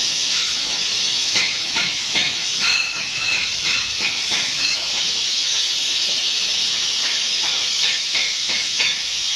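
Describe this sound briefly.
Water splashing and sloshing as steel pipes are dunked and swished in an open drum of water, with short knocks and splashes over a steady hiss.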